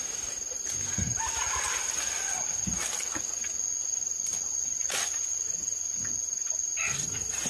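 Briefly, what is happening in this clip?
Chickens calling a few times.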